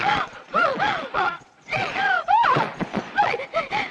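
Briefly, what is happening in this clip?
A woman crying out in distress, a string of short, high-pitched cries, each rising and falling in pitch, as she struggles against being held.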